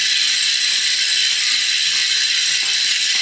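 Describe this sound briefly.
Cycletrack CK-042 rear hub's three-pawl freehub freewheeling as the wheel spins, its pawls clicking so fast they make a steady, high ratcheting buzz.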